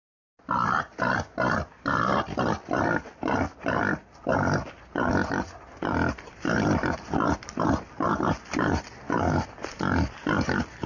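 Wild boar grunting: a long string of short grunts, about two or three a second, starting about half a second in.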